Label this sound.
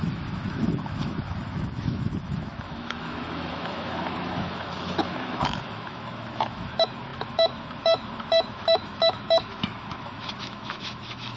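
metal detector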